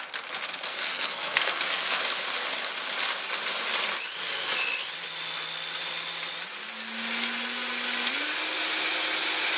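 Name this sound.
blender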